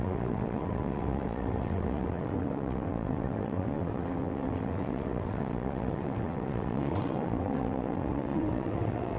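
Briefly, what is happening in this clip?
AAV-7A1 amphibious assault vehicle's diesel engine running steadily while the tracked vehicle drives slowly across a steel deck.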